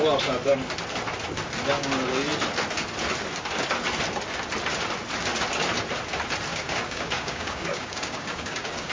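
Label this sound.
pigeon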